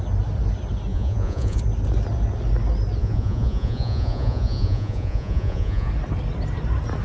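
Outdoor ambience: a steady low rumble with a few faint bird chirps about three and a half to four and a half seconds in.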